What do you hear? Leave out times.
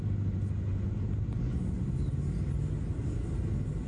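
Road traffic close by: car and motorcycle engines running past, a steady low rumble with an engine hum.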